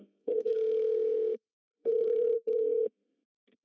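Telephone line tones heard through the call audio: one steady mid-pitched tone lasting about a second, then after a short gap two shorter tones. They come between the agent dropping the call and the number being redialled.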